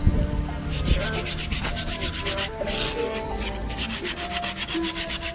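A motorcycle rear disc brake pad being scraped by hand with a tool: quick, rasping strokes, about five a second, starting about half a second in and running until near the end. The pad's friction surface is being dressed to cure a loudly squealing rear disc brake.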